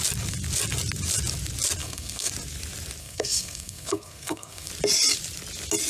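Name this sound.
knife chopping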